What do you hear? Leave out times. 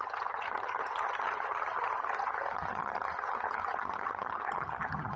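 Large audience applauding, a dense, steady clapping that holds at an even level throughout.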